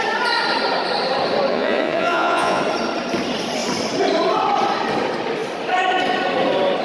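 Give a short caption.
Basketball game in a large gym: a basketball bouncing on the court amid sharp knocks, with shouts from players and onlookers echoing through the hall.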